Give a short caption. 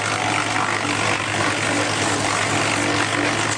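Heavy machine engines running steadily.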